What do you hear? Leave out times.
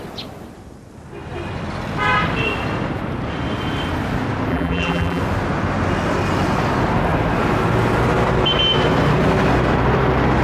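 Street traffic: a steady drone of passing road vehicles with short car-horn toots now and then.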